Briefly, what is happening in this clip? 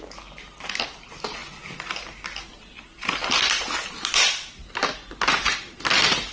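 Clear plastic food packaging being handled and opened.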